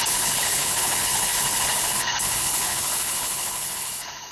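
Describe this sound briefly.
Wagner SF23 diaphragm-pump airless paint sprayer running while spraying a ceiling: a steady loud hiss from the spray gun over the even hum and whine of the pump.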